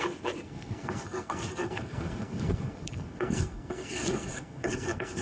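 Chalk writing on a green chalkboard: scratchy strokes broken by sharp taps as letters are begun and dotted.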